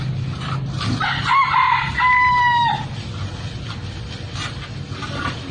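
A rooster crowing once, starting about half a second in and lasting about two seconds, the pitch rising and then held before breaking off. A steady low hum and faint scraping run underneath.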